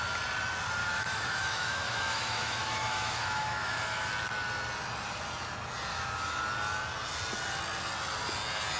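Electric motors and propellers of radio-controlled combat model planes whining, their pitch drifting slowly up and down as the planes turn. A sharp click comes about four and a half seconds in, and a quick falling sweep comes near the end.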